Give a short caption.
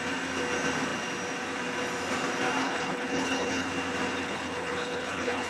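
Doppelmayr 6/8-CGD/B detachable chair-and-gondola lift station machinery running as carriers roll through the terminal: a steady drone with a couple of held tones.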